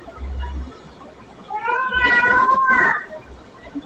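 A single drawn-out, meow-like call from about two seconds in, lasting about a second and a half, its pitch rising at the start and again at the end.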